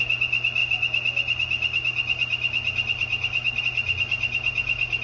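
Male bicolor poison dart frog calling: one long, steady, high-pitched trill of rapid even pulses, about ten a second.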